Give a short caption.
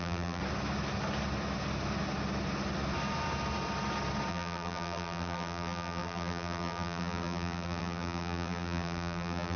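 Diesel excavator engines running steadily with a deep, even drone.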